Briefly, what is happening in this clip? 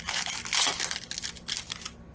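The foil wrapper of a 2021 Panini Prizm football card pack being torn open and crinkled in the hands.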